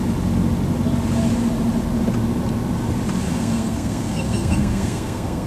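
Road noise and engine hum inside a moving car's cabin: a steady low rumble with faint engine tones that drift in pitch. Three quick faint beeps about four and a half seconds in.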